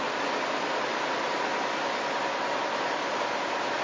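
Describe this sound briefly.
Air-jet loom weaving denim: a loud, steady mix of rapid mechanical clatter and hissing air.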